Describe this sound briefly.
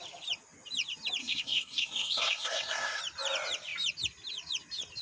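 A flock of young chickens peeping without pause: many short, high peeps overlapping.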